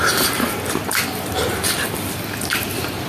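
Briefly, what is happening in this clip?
Close-up chewing of chicken curry and rice, with short wet lip smacks and clicks at irregular intervals, about eight in all.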